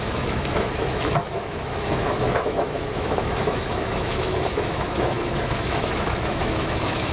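Large mining haul truck's engine running steadily as its raised dump bed empties a load of rock, with the rock sliding and falling out.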